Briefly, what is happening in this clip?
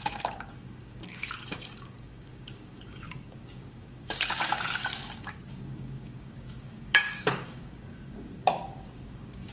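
Liquid pouring and splashing into a large stainless-steel pot in several bursts.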